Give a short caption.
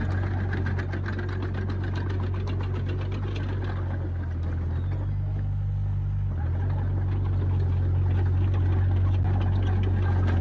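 Diesel engine of a Komatsu D20P small crawler bulldozer running hard with a rapid clatter, its note dropping and picking up again several times as the load changes.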